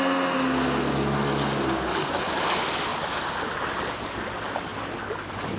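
A 50 hp outboard motor pushing a boat upriver, its pitch stepping down as it throttles back, then fading out about two seconds in. The rush of river water and wind on the microphone carry on after it.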